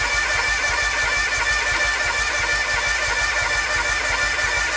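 Kawasaki FD731V liquid-cooled V-twin on a zero-turn mower being cranked by its electric starter, turning over with an even pulse but not firing, then cutting off suddenly at the end. It will not catch because it is not getting fuel.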